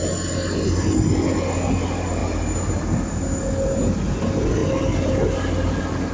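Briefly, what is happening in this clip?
TransPennine Express Class 185 diesel multiple unit moving slowly past on the rails: steady diesel engine drone with wheel and rail noise.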